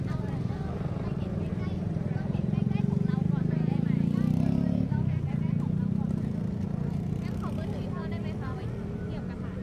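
A motor vehicle's engine running close by as a low, steady drone. It grows louder to a peak about three to five seconds in, then eases off, under people talking.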